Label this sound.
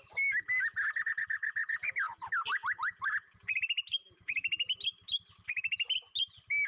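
white-rumped shama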